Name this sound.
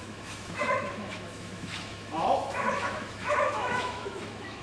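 dog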